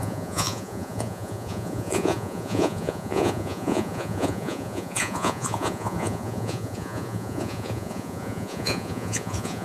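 Close-miked biting and chewing of a pickled gherkin: soft chewing broken by a few sharp, crisp crunches spread through the stretch.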